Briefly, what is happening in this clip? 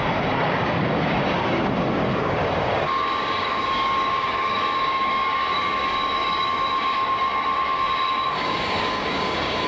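McDonnell Douglas DC-10 airliner's jet engines running as it rolls down the runway and taxis, a steady roar with a high whine. The sound shifts abruptly a few times, and in the later part a lower hum with several steady tones comes in.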